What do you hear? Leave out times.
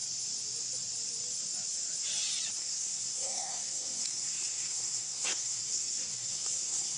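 Steady high-pitched chorus of insects in the grass.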